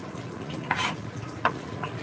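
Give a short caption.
Knife chopping on a plastic cutting board.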